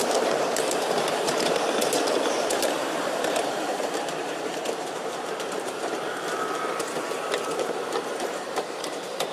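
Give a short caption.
G gauge model train running on sectional track: motor hum and wheels clicking over the rail joints.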